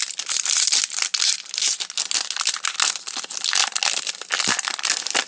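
Foil wrapper of a Pokémon trading-card booster pack crinkling and crackling in the hands as the pack is opened, a dense run of crackles with a few sharper snaps near the end.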